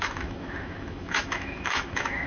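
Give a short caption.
GAN 356 M magnetic 3x3 speed cube being turned by hand: a handful of short, sharp clicks at irregular intervals as the layers turn.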